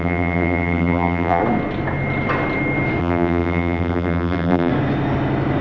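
Steady low drone with a thin high whine held over it, and a few faint clicks.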